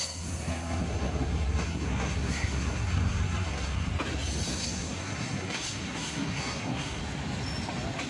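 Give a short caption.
Passenger train coach running over the rails through a station yard, heard from the open side of the coach: a steady rumble with wheels clacking over rail joints and points.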